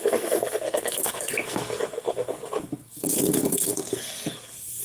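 Rinsing the mouth after brushing: a mouthful of water swished around for about three seconds, then spat out in a louder, harsher burst.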